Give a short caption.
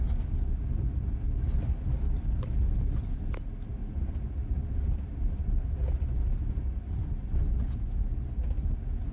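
Vehicle cabin noise while driving on a sandy beach track: a steady low rumble from the engine and tyres, with scattered light clicks and rattles.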